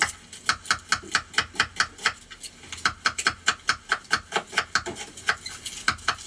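Knives cutting through small onions: a quick run of crisp clicks, about four or five a second, with a short pause about halfway through.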